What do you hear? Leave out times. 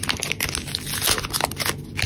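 Plastic candy-bar wrappers crinkling and tearing as they are pulled open by hand.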